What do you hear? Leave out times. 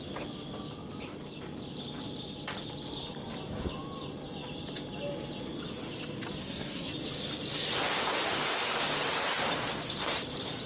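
Outdoor ambience dominated by a steady high-pitched insect drone, broken by short bursts of rustling noise.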